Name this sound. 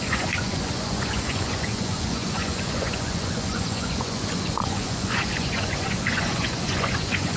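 water splashing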